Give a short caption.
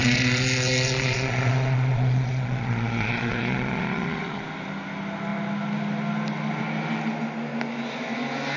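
Race cars going by on a wet circuit: an engine's pitch falls as one car passes.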